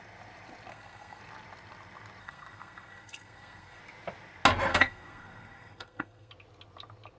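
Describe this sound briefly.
Hand coffee-making.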